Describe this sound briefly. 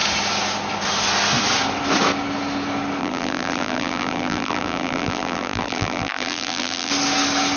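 Steady hum of commercial kitchen machinery.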